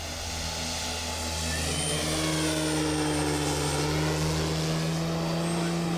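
Brushless electric motor (Leopard LC8072 outrunner) turning the 24x12 propeller of a giant-scale RC Robin DR 400 in flight. It makes a steady propeller hum that grows to its loudest about two and a half seconds in as the plane passes, then eases off.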